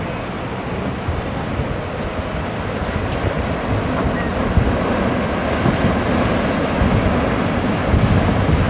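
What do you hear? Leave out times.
Ocean surf breaking on a rocky shore.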